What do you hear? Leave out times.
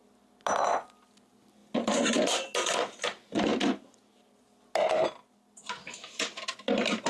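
Metal pots, pans and kitchenware clattering and clanking as they are rummaged through in a lower kitchen drawer. The clatter comes in about five bursts with short pauses between them.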